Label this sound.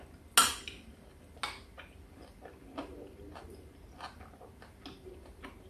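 spoon and bowl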